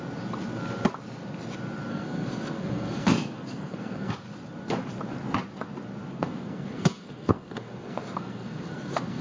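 A basketball knocking now and then on a concrete driveway and against a portable hoop's backboard and rim. About eight separate sharp thuds sound over steady outdoor background, the loudest about three seconds in.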